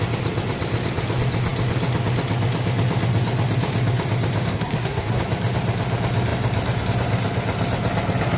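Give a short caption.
Usha Janome 450E embroidery machine stitching a design.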